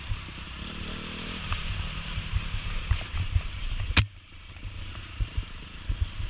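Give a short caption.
Dirt bike engine running under changing throttle over rough ground, with the rattle of the bike over bumps.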